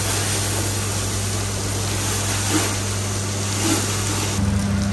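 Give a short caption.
Hand-held pressure washer spraying water onto a truck's cab and chassis: a steady hiss of spray over the even hum of the washer's pump.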